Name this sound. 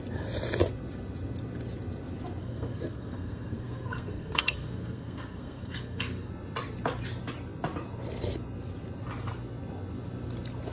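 spoon and bowl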